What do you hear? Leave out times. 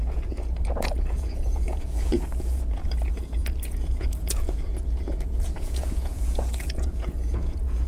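A man chewing a mouthful of Burger King Whopper.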